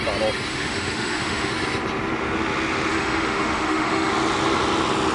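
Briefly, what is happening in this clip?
Paramotor engines and propellers flying low past, the engine note swelling and its pitch bending as each one passes.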